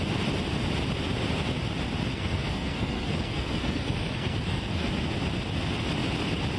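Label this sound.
wind noise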